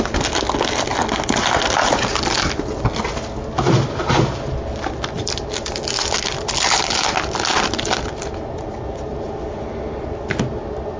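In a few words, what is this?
card pack wrapper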